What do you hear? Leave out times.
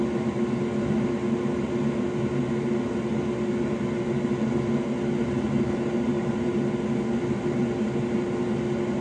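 Steady hum of an electric fan-driven machine running, with a fixed tone over even airy noise.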